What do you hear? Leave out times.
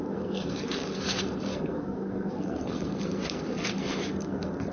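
Raw marinated chicken pieces being pushed onto a bamboo skewer by gloved hands: wet squishing with irregular clusters of crackling clicks, over a faint steady hum.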